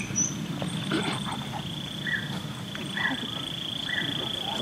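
A steady high-pitched insect trill sets in about half a second in and keeps going, over an outdoor background with a few short bird notes spaced about a second apart.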